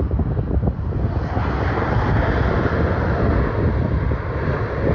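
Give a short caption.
Airbus A320neo jet airliner with CFM LEAP-1A turbofan engines landing and rolling out along the runway.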